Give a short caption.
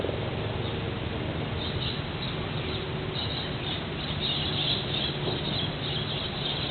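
Steady hiss of an outdoor nest-camera microphone under faint, high-pitched chirring animal calls.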